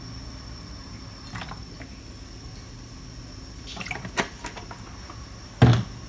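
Cooking oil poured from a plastic bottle into a steel wok, faint over a steady hum. A few light knocks follow, with one louder thump about five and a half seconds in.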